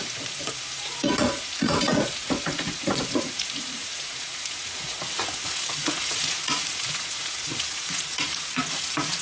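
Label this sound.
frying food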